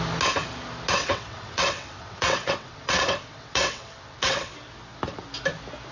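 Steel hammer blows on a driveshaft's U-joint yoke, about one and a half strikes a second, driving out a stubborn, tight U-joint. A few lighter taps follow near the end.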